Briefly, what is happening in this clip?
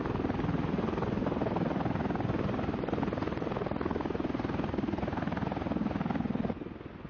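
V-22 Osprey tiltrotor's rotors and turboshaft engines running, a loud, steady rotor rumble.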